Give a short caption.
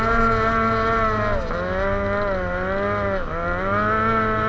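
Small racing boat's engine running hard at high revs, heard from on board.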